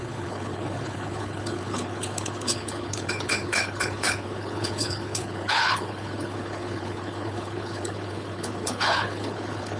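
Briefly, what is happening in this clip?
Drill press motor running with a steady low hum while small steel parts clink and rattle against each other and the metal table.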